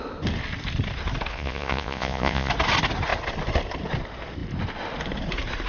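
Helmet-camera sound of a downhill mountain bike being ridden hard: wind buffeting the microphone over a rumble, with rapid knocks and rattles of the bike over rough ground.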